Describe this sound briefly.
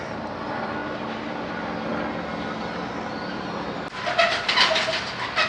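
Electric train running, heard as a steady rumble with low motor tones that shift in pitch and a thin high whine.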